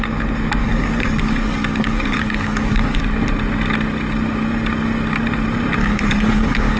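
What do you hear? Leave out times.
ATV engine running at a steady pitch, heard from on board while riding a gravel track, with scattered sharp clicks and knocks.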